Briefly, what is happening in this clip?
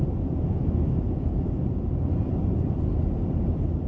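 Steady cabin noise inside a Boeing 737-900ER in flight: the even, deep rumble of its CFM56-7B engines and the airflow over the fuselage, unchanging throughout.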